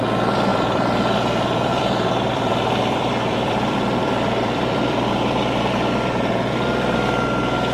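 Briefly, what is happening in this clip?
Kioti CK2510 compact tractor's three-cylinder diesel engine idling steadily.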